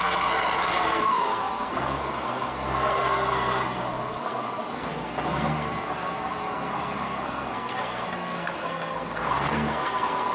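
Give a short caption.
Scania R420 truck's inline six-cylinder diesel heard from inside the cab.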